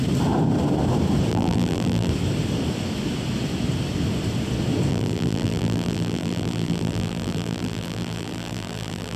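Thunder rumbling, loudest about half a second in and slowly dying away, over steady rain.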